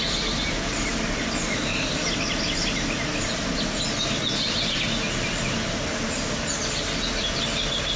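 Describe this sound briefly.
Birds singing.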